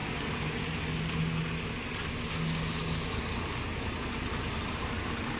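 Bus engine running in street traffic: a steady low engine hum that drops away a little over three seconds in, over continuous traffic noise.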